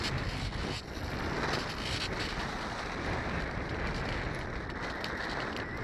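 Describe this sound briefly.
Wind rushing and buffeting over the microphone of a camera mounted on a flying foam radio-controlled plane: a loud, steady, fluctuating roar of airflow noise.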